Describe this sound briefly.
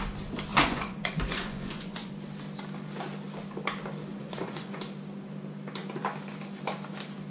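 Paper bag of wheat flour crinkling and rustling as it is handled, with scattered small knocks against the counter and a steel bowl.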